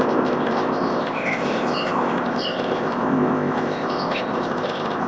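Steady city background noise, like a distant traffic din, with scattered short high chirps from birds in the park.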